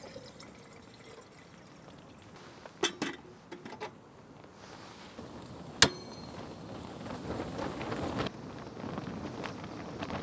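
A few small clicks, then one sharp clink with a brief ringing tone about five and a half seconds in, like tableware being set down. Through the second half a rushing noise builds up and keeps growing.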